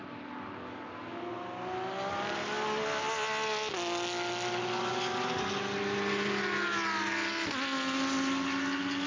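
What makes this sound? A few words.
race car engine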